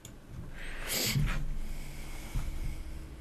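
A short breathy laugh, mostly exhaled air, about half a second in, with a few faint computer-mouse clicks around it.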